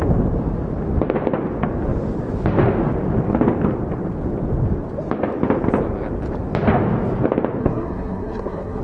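Fireworks bursting in an irregular series of sharp bangs and crackles, some in quick clusters, over a continuous low rumble.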